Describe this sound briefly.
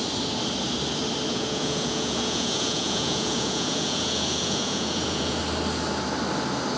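Airbus A350-900's Rolls-Royce Trent XWB turbofans running at low taxi thrust as the airliner taxis past, a steady jet roar.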